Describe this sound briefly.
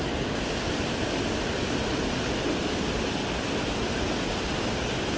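River water rushing steadily over the riverbed, an even wash of noise with no change.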